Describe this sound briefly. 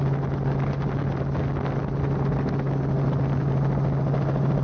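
Robinson R44 helicopter in flight, heard from inside the cabin: a loud, steady drone of engine and rotors that does not change.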